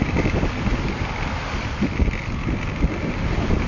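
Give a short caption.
Loud, unbroken wind buffeting a microphone on a moving bicycle, mixed with the rumble of road traffic.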